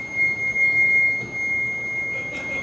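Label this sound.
departure buzzer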